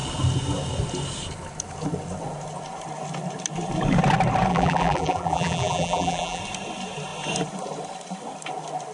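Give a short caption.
Scuba diver's regulator breathing heard underwater.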